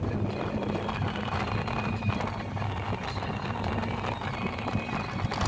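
Engine and road noise heard from inside a moving vehicle: a steady low drone over broad rumble.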